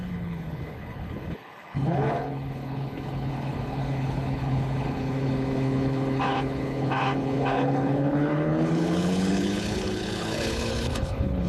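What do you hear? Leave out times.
Car engines and exhausts running at rolling speed: a steady drone that climbs in pitch each time the cars accelerate, several times over.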